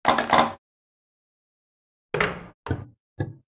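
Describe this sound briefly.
Short, sharp knocks and thuds from household objects, edited into an irregular pattern with stretches of dead silence between them.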